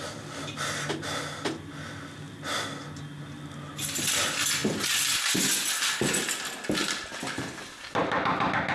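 A quick run of sharp knocks of a fist on a door, about eight in under a second, near the end; before that only faint, quiet sounds.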